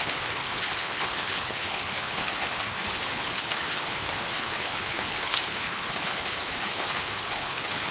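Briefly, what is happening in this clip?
Steady rain falling on wet pavement and into a puddle.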